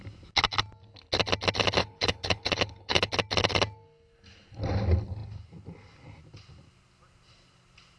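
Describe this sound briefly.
Paintball game heard from a player-worn GoPro: irregular bursts of clatter and knocks from movement and gear.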